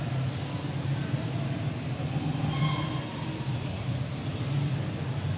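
A steady low rumble with a light hiss, broken about halfway through by one brief, sharp high-pitched squeal.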